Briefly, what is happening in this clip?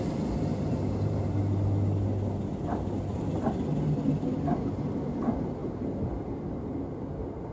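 A Greater Anglia Class 321 electric multiple unit drawing slowly into a terminus platform. Its wheels click over rail joints, and a rumble swells as the carriages pass.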